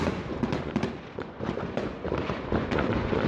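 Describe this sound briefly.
Many aerial fireworks going off at once: an unbroken barrage of sharp bangs, close together and without a pause.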